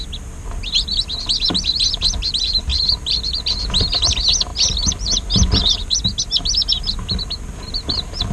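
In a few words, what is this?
chick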